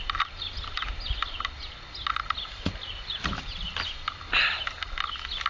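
Short, repeated bird calls over a steady low rumble, with a few sharp knocks scattered through.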